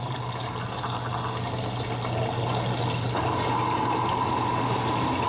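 Midea HealthGuard Smart 13 kg front-loading washing machine filling with water for its final rinse, the rinse in which it releases the fabric softener: water rushing into the drum over a steady low hum. A higher steady tone joins about halfway through, and the sound grows slowly louder.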